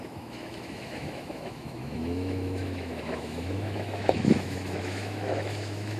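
A 2002 Jeep Grand Cherokee's engine, out of sight, comes in about one and a half seconds in and then runs at a steady low pitch, with two short, louder knocks a little past the middle.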